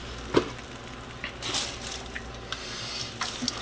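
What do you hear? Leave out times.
A few light clicks over a low steady hum.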